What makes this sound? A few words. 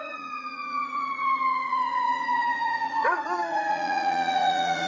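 siren and dog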